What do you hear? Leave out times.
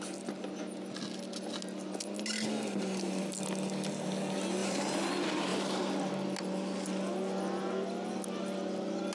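Razor-blade scraper working along the window frame, scraping cured urethane adhesive and bits of shattered tempered glass, with many sharp clicks and tinkling of glass fragments.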